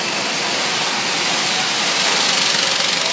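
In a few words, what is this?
go-kart engine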